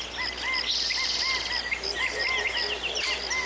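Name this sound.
birds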